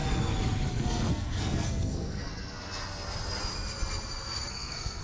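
Steady low rumble, like wind buffeting the microphone, with a faint high whine that slowly falls in pitch.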